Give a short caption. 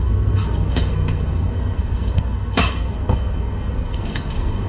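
Steady low hum of an indoor shop, with a few scattered sharp clicks and knocks.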